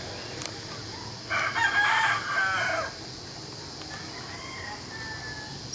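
A rooster crowing once, a loud call of about a second and a half starting about one and a half seconds in, over a steady background hiss.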